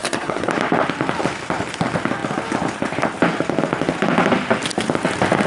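Paintball markers firing: quick strings of sharp pops, fastest at the start, then irregular single shots and short bursts.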